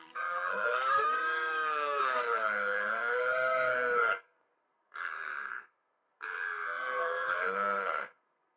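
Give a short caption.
Red deer stag roaring, the rutting call a stag gives to advertise himself to hinds and rivals.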